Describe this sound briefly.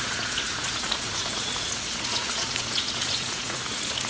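Tabletop Korean barbecue grill with a boiling hot pot in its centre, giving a steady fine sizzle and crackle. A faint low hum runs underneath.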